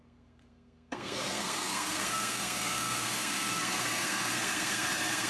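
Abrasive belt tube notcher switched on about a second in: the motor and sanding belt start with a rising whine that levels off into a loud, steady run. Later the belt grinds a notch into the end of a stainless steel tube.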